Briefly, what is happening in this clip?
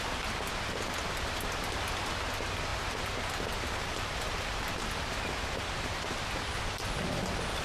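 Light rain falling steadily in woodland.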